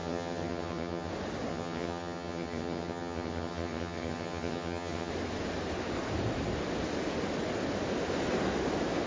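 Surf breaking on a sandy beach: a steady rushing noise, with wind rumbling on the microphone.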